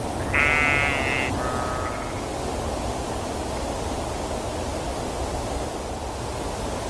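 An animal calls twice over steady outdoor background noise: a clear pitched call of nearly a second about half a second in, then a shorter, fainter one straight after.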